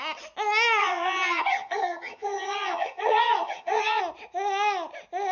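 A baby crying in a string of short wails, a little more than one a second, each rising and falling in pitch. The crying stands in for the doll waking up hungry.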